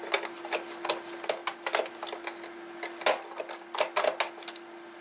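Screwdriver backing screws out of a boombox's case: a run of irregular small clicks and creaks, with a few sharper clicks a little past the middle.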